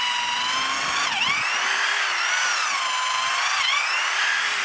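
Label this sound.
power drill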